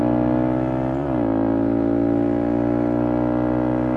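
Motorcycle engine running at steady revs while riding, its note dipping briefly and picking up again about a second in.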